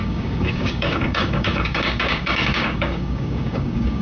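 Quick run of small plastic clicks and rattles, mostly in the middle second or two, as a plastic Christmas-tree tubing adapter is worked onto an oxygen concentrator's outlet nipple.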